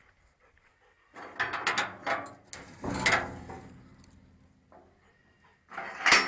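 Steel rear door of a welded box trailer body being unlatched and swung open: a run of metal squeaks and clanks from the latch and hinges for about two seconds, then another loud clank near the end.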